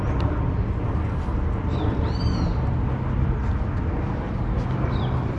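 Urban outdoor ambience: a steady low rumble of city traffic with a few short, high, arching bird chirps, the clearest about two seconds in and more near the end.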